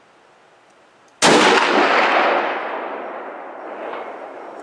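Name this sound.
rifle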